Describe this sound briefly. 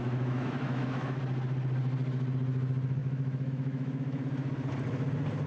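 Class 55 Deltic diesel locomotive's twin Napier Deltic two-stroke engines running with a loud, steady drone.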